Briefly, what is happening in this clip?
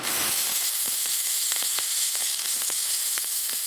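Welding arc on aluminum.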